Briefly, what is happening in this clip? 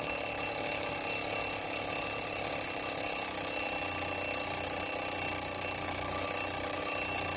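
Westclox alarm clock ticking faintly.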